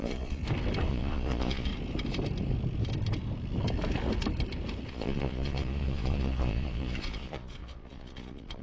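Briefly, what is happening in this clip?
Downhill mountain bike rolling fast down a dirt trail: tyre noise, rattling and clicking of the bike over rough ground, with wind on the microphone.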